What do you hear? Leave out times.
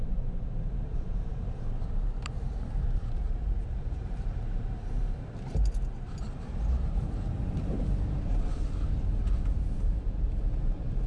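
Engine and road rumble heard from inside a Ford's cabin while driving, with the engine's hum rising in pitch a couple of times as the car speeds up. A few short clicks and rattles sound over it.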